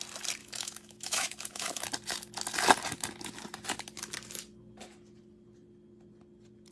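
Foil wrapper of a Bowman baseball card pack being torn open and crinkled, for about five seconds, loudest in the middle. After that come a few faint rustles as the cards are handled.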